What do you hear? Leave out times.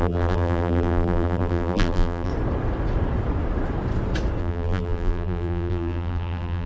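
Ninebot G30P electric kick scooter riding along a paved path: steady wind buffeting and tyre rumble, with the motor's whine rising in pitch as the scooter speeds up, several times. A few sharp knocks from bumps in the path.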